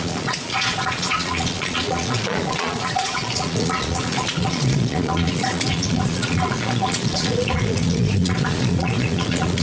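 Steady rain falling, with many individual drops dripping and splashing close by.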